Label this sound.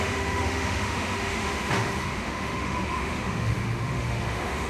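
machine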